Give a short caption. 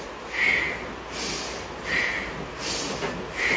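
A woman's forceful, paced breathing during a fast yoga core exercise, inhaling as the knees come in and exhaling as the legs extend.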